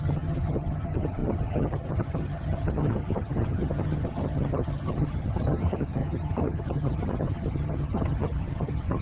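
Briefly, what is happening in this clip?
Small boat's engine running steadily with a low rumble, and wind buffeting the microphone in irregular gusts.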